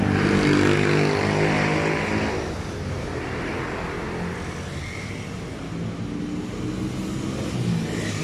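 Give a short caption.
A motor running at changing speed, its pitch rising and falling, with a hissing noise over it at times.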